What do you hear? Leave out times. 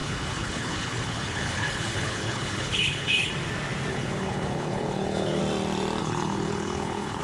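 Motorbike and car traffic running steadily along a busy city street.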